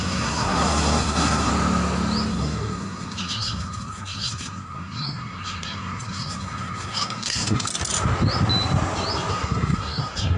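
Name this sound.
bird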